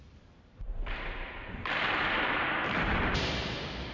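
Loud impacts from a longsword sparring exchange, feders striking and feet landing on the wooden floor, about a second in and again just before two seconds, each followed by a long echo that dies away slowly in the hard-walled court.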